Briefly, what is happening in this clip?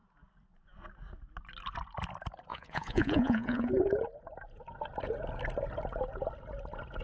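Muffled underwater water noise from a camera held under a lake's surface.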